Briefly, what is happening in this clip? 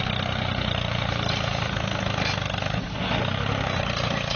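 A tractor engine running steadily.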